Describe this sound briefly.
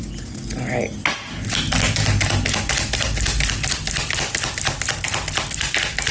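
A deck of tarot cards being shuffled by hand: long runs of rapid soft clicks and flicks as the cards slide and tap together, with a few short pauses between bouts.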